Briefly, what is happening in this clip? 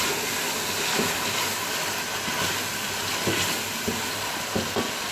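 Oil sizzling steadily in a pressure cooker as fried onions, whole spices and chopped green chillies are stirred with a wooden spatula. Now and then the spatula knocks and scrapes against the pot.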